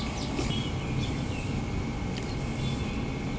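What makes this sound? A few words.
outdoor ambience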